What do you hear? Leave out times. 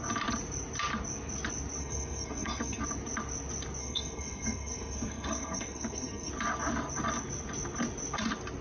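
Small metal clicks and taps as a nut and washer are fitted by hand onto a motorcycle footpeg's pivot bolt and bracket. A steady, evenly pulsing high cricket chirp runs underneath.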